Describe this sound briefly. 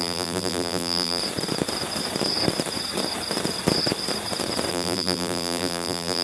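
Heavy rain pattering densely and without a break on a tent's tarp fly, heard from inside the tent, with a steady high-pitched trill running underneath.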